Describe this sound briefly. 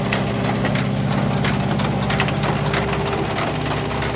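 KL Truck L2E 1500 feed truck running with a steady low hum as it is driven on gravel.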